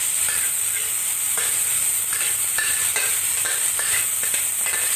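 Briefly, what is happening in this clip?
Tomato, garlic and black beans sizzling in hot oil in an aluminium wok, with a steady hiss, while a metal spatula scrapes and clacks against the pan many times as it stirs them.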